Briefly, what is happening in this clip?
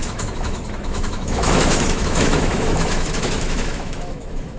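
Mercedes-Benz Citaro city bus on the move, heard from inside behind the driver.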